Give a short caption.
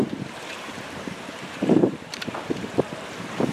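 Wind buffeting the microphone in irregular gusts and bumps.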